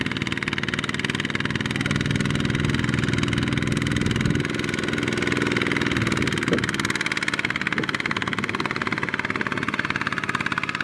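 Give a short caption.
Single-cylinder diesel engine of a Kubota two-wheel walking tractor running under load as it pulls a loaded trailer through rice stubble.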